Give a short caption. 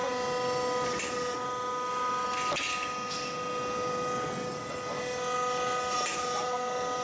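C-stud roll forming machine running.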